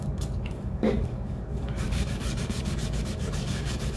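A foam ink applicator dabs and rubs ink over a paper-collaged cardboard cover in rapid short strokes. There is a single sharp knock about a second in.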